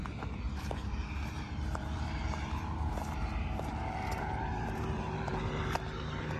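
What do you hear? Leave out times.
Small model jet turbine still running on the ground after a crash, a steady whine that holds its pitch throughout.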